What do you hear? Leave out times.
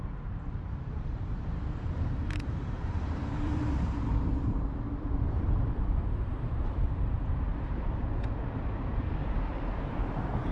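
City road traffic with wind rushing over the microphone of a moving bicycle, as cars pass alongside.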